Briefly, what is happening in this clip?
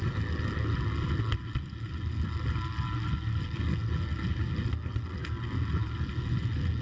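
Steady low rumble and running noise of a garden-scale locomotive travelling along the track, picked up by a camera riding on the train.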